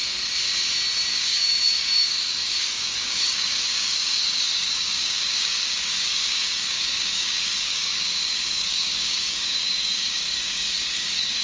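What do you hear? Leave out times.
Boeing 757-200 jet airliner taxiing.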